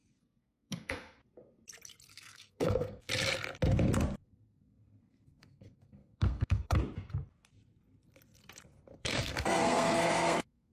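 Smoothie preparation: a series of short thunks and rustles as ingredients are scooped and dropped into a blender cup, then a blender runs steadily for about a second and a half before stopping.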